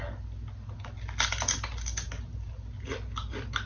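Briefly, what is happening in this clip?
Close-up crunching and chewing of Paqui Haunted Ghost Pepper tortilla chips, a run of short crisp crunches.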